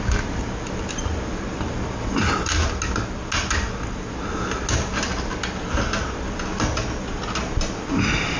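Irregular light metallic clicks and rattles of a Liftmaster garage door opener's roller drive chain being worked by hand onto its sprocket, with a cluster of louder clicks about two and a half to three and a half seconds in.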